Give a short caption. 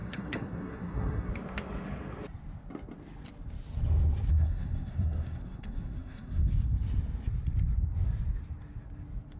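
Small metal parts and hand tools being handled: scattered sharp metallic clicks and clinks, with dull low bumps in between, as the oil filter cover comes off the engine and the filter is pulled out with pliers.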